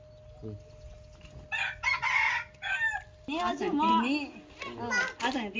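A rooster crowing once, a harsh call of about a second and a half starting about one and a half seconds in.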